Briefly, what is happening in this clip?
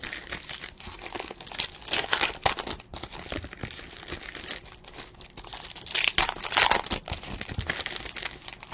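Trading card pack wrappers being torn open and crinkled, in irregular bursts of rustling.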